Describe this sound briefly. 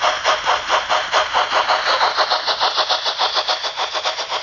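Märklin H0 BR 01 model steam locomotive's sound decoder puffing as it pulls away.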